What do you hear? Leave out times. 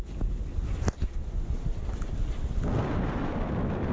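Wind buffeting the microphone of a camera on a sailing yacht under way, a heavy low rumble with the rush of wind and water.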